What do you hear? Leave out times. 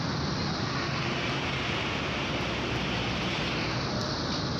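Steady, loud noise from a faulted power line arcing on an electric utility pole.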